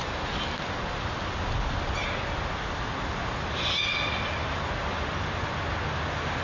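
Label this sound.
diesel locomotive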